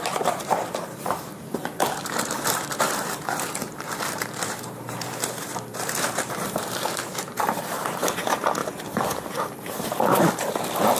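Clear plastic packaging bags crinkling and a cardboard box rustling as a new product is unpacked by hand, with many small irregular rustles and taps.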